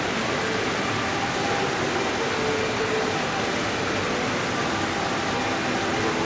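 A row of small fountain jets in a long pool, splashing with a steady, unbroken rush of water.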